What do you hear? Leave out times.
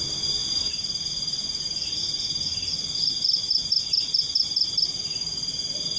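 Night forest chorus.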